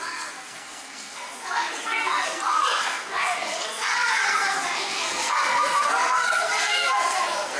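A group of young children talking and calling out over one another, quieter at first and growing louder about one and a half seconds in.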